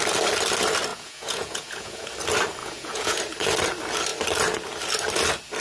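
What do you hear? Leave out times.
Clicking and clattering of a 3D-printed articulated tree frog's plastic joints as it is handled and its segmented legs flop and knock against a hard surface, with soft rubbing in between. The clicks come irregularly, in small clusters, throughout.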